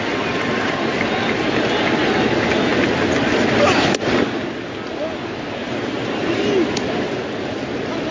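Stadium crowd murmuring steadily, with a single sharp pop about four seconds in: a pitched baseball smacking into the catcher's mitt.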